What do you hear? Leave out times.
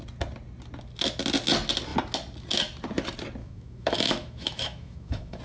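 Velcro ripping apart as the slices of a plastic toy pizza are cut with a toy knife: a dozen or so short rips, irregularly spaced, with light plastic clicks between them as the pieces are set down.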